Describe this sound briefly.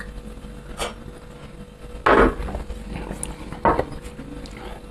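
Glass shot glasses set down on a table: a few short knocks spread through a quiet stretch.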